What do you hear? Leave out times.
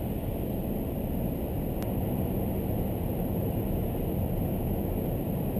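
Steady low road and engine noise of a car driving at highway speed, heard from inside the cabin while it travels through a road tunnel.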